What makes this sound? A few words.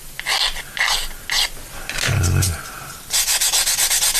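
file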